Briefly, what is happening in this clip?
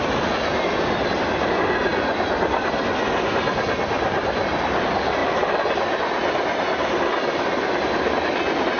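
Freight train cars (tank cars, covered hoppers and boxcars) rolling past close by: a loud, steady stream of wheel noise with clickety-clack over the rail joints.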